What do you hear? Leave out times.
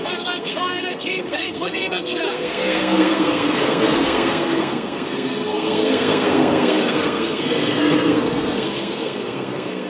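A pack of V8 late model stock cars racing on a short oval.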